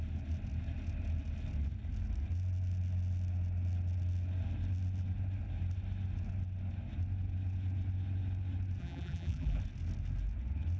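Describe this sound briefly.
Motorcycle engine running hard at track speed, picked up by a camera mounted on the bike: a loud steady drone that dips briefly a few times.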